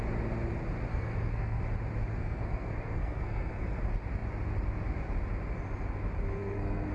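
Mazda MX-5 roadster driving at steady revs with the top down. Its four-cylinder engine holds a low, even drone under a loud, steady rush of wind and road noise in the open cabin.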